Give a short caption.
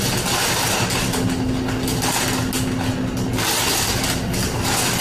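Raw chicken wings sliding from a stainless steel mixing bowl into a plastic zip-top storage bag: the plastic crinkles and rustles in irregular bursts, with soft scrapes of the metal bowl, over a steady low hum.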